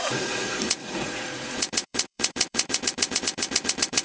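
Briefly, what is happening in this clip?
Hammer striking steel letter punches into the aluminium butt of a cast hatchet handle, stamping a maker's mark. Sharp metallic strikes, a few on their own.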